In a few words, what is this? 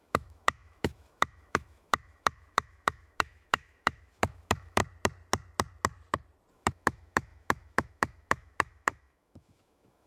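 chisel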